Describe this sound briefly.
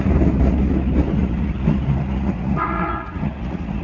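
Odakyu 5000 series electric train running, heard from the driver's cab.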